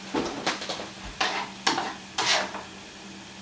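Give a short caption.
A spoon scraping and clinking against a skillet in irregular strokes as rice is stirred to heat it through without sticking to the bottom of the pan. A low steady hum runs underneath.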